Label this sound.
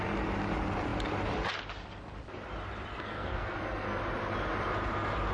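car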